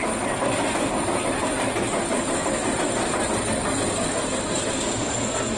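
The Big One's steel roller coaster train climbing its chain lift hill, the lift chain and anti-rollback ratchet clicking in a fast, steady clatter.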